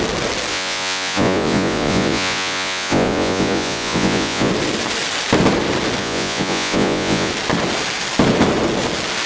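Aerial fireworks display: shells bursting with a sharp bang every one to two seconds, over a continuous dense crackle and hiss from the bursting stars.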